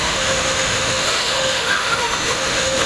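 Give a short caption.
USATC S160 2-8-0 steam locomotive No. 6046 working towards the listener.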